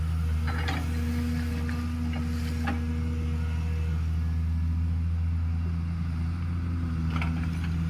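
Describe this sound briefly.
JCB 210LC crawler excavator's diesel engine running steadily under digging load, with the steel bucket scraping and clanking against gravelly rock in short bursts.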